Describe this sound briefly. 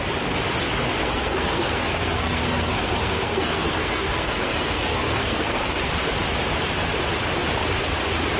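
Creek water running steadily around a dog swimming.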